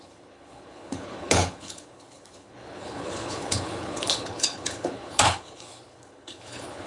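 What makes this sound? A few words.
cleaver chopping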